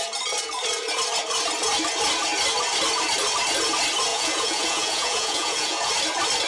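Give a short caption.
Large Krampus cowbells clanging and jangling as costumed Krampus move about.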